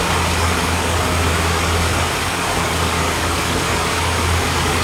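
Steady hum and hiss of a powered-up Hurco VTXU 5-axis vertical machining center and its surroundings, with a low steady drone and no cutting, tool-change or movement sounds.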